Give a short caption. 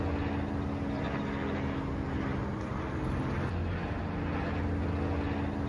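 Street ambience with a steady, low engine drone from traffic or an idling vehicle under an even hiss.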